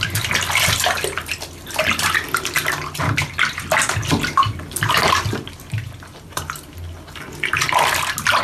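Water sloshing and splashing in a plastic basin as hands rinse shampoo out of a kitten's wet fur, rubbing and squeezing it. The splashes come irregularly.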